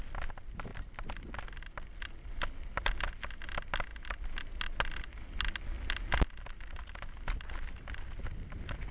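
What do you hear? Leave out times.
Bicycle tyres rolling over a crushed-stone path, crackling and crunching, with wind rumbling on the microphone.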